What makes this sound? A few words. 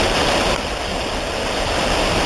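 ambient noise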